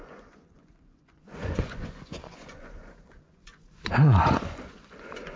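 A motorcyclist breathing hard and sighing, with a short groan that falls in pitch about three and a half seconds in.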